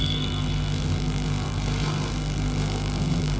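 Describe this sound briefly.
Steady low electrical hum, with the faint scrubbing of a duster wiping a whiteboard clean.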